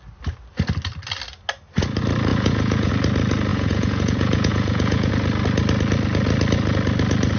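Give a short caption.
Mitsubishi TL33 33 cc two-stroke brush cutter engine running steadily at an even speed.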